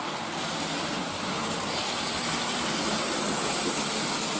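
Hornby model steam locomotives running on a layout: the steady whirring rumble of their small electric motors and wheels on the track.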